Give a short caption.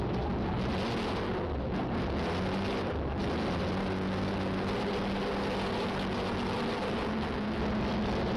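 TC2000 touring-car engines running hard on the circuit, a continuous loud engine noise with pitch sweeps as cars pass, loud enough to saturate the recording.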